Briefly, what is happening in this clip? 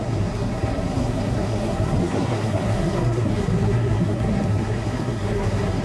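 Steady drone of an aircraft engine heard from inside the cabin: a constant whine over a low rumble, unchanging throughout.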